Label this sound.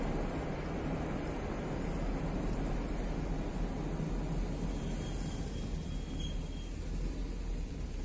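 car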